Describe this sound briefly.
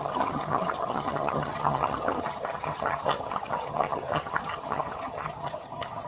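Beef bulalo broth simmering in a stainless steel stockpot: a steady run of many small, irregular bubbling pops.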